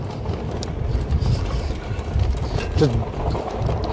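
Wind rushing over the microphone and the rumble of the e-bike's tyres rolling over rough grass while riding, a steady low rumble with hiss.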